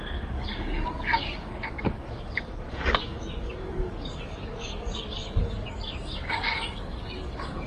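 Small birds chirping in quick, scattered high notes, more thickly in the second half, with a few brief knocks and rubs close to the microphone.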